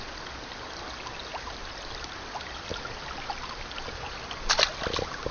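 Steady wash of a shallow creek flowing, with a short sharp noise about four and a half seconds in followed by a few light clicks.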